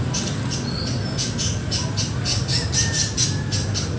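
A bird chattering: a rapid run of short, high calls that starts shortly in and speeds up to several a second, over a steady low hum.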